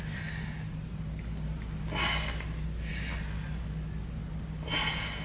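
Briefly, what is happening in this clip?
A man breathing hard through a set on a seated hip machine.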